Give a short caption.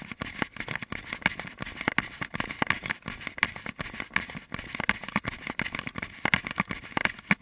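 Continuous crackling rustle and knocks from a camera worn by a running person, jostling with each stride, with footfalls on a dirt and grass path.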